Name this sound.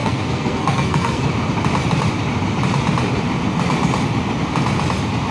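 freight train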